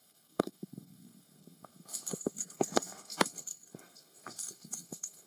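A corgi scrambling after a laser-pointer dot on carpet. A single knock comes about half a second in, then a quick run of paw scuffs and knocks with a high rattle over the middle few seconds.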